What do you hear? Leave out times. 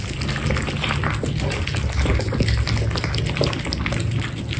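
Several cats eating flaked cooked fish from bowls: faint, quick wet chewing, smacking and licking clicks overlapping, over a low steady hum.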